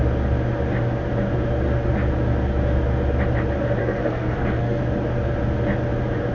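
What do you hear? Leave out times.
Steady mechanical drone: a constant hum over a hiss.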